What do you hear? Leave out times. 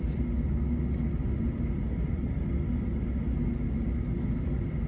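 Boeing 737-800 cabin noise from a window seat over the wing: a loud, steady low rumble of its CFM56-7B engines and wheels as it rolls slowly along the wet runway after landing, with a faint steady whine above it.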